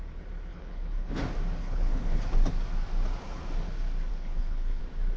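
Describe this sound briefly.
Steady rumble of car engine and road noise picked up inside the cabin by a dashcam microphone.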